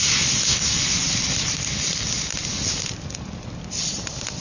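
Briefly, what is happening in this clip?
Steak sizzling on a fire-heated stone beside a crackling campfire, with scattered sharp pops from the burning wood.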